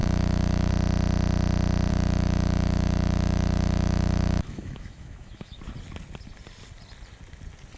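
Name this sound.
bicycle on gravel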